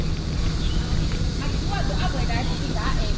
Haishan Rd., Tucheng Dist. - In the small park
In the small park, Close to school, Bird calls, Cicadas called
Binaural recordings
Sony PCM D50 + Soundman OKM II